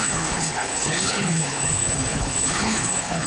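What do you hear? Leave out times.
Motor and propeller of a radio-controlled Yak 55 foam aerobatic model in flight, its whine gliding up and down in pitch as the throttle is worked.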